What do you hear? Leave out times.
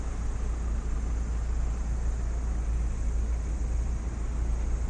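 Steady low rumble of city street traffic at a busy intersection, with no single distinct event standing out.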